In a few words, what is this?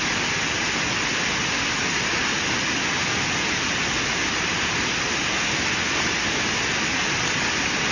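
labeling machine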